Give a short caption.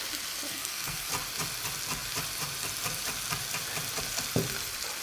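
Chef's knife chopping celery on a wooden chopping board in quick, light taps, over the steady sizzle of vegetables frying in a pan.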